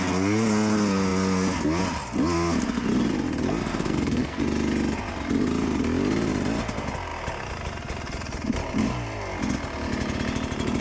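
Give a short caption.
Dirt bike engine revving up and down over and over, each rise and fall of the throttle clearly heard, as the bike is ridden over rough off-road ground.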